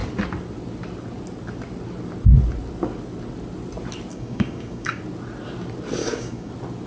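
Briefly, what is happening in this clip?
Giant fork and large spoon clinking and knocking against a plate of pasta: irregular sharp clinks with short quiet gaps, a few of them louder.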